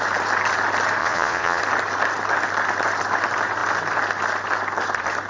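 Audience applauding steadily, a dense continuous clatter of many hands clapping.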